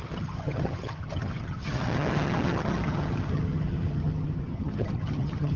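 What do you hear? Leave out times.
Wind buffeting the microphone of a camera on a kayak's bow, over small waves washing on the shore and against the hull. A few knocks of the kayak being bumped as someone climbs aboard.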